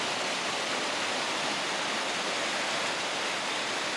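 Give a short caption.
Mountain stream rushing over boulders and small cascades.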